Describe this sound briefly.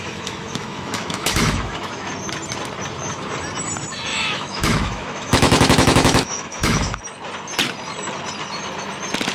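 Re-enactment battle gunfire: scattered blank rifle shots throughout.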